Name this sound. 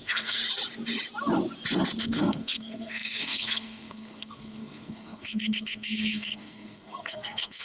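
spray can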